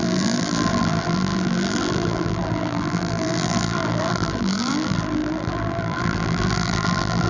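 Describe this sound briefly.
Several DTM GT3 race cars doing donuts and burnouts: engines revving hard in repeated rising sweeps that fall back and climb again, over and over, with tyres squealing as they spin.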